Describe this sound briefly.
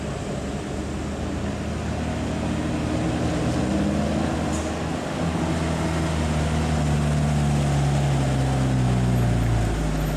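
Truck and car engines on a mountain road, a steady low rumble.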